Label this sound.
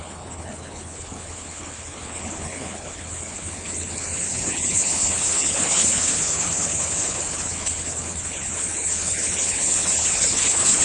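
floodwater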